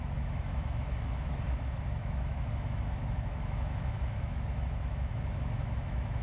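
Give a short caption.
Single-engine high-wing light airplane's piston engine and propeller running steadily with wind rush, heard from a camera mounted outside under the wing, on approach to land.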